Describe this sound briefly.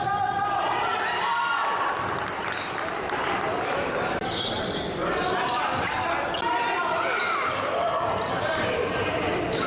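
Basketball being dribbled on a hardwood gym floor, with shouting and chatter from players and spectators echoing through the gym.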